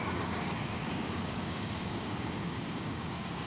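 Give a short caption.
CSX intermodal freight train cars rolling past, a loud steady rumble of steel wheels on rail.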